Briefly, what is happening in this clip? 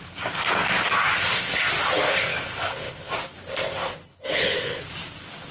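A woman breathing hard while exercising, with light scuffs and thuds from her feet on a floor mat.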